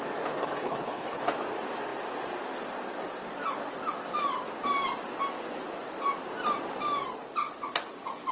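A dog whimpering: a run of short, high whines that fall in pitch, about two a second, starting about three and a half seconds in.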